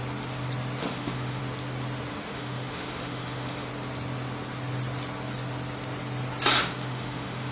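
Cornflour-battered ivy gourd pieces deep-frying in hot oil in an iron kadai: a steady bubbling sizzle like rain, over a steady low hum. About six and a half seconds in there is one brief, loud burst of crackle.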